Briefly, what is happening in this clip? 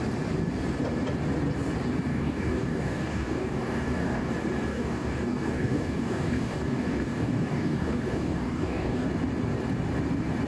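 Passenger coaches of an Indian Railways Duronto express rolling slowly past close by, a steady rumble of steel wheels on the rails with a faint steady high whine over it.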